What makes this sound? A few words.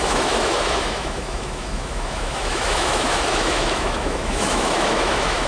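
waves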